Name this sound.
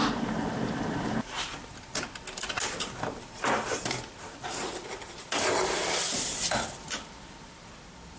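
coffee tin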